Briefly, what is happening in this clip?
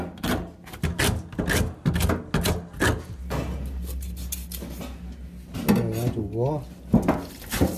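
A knife cutting and scraping through a raw whole chicken in a stainless-steel sink, a quick run of clicks and scrapes.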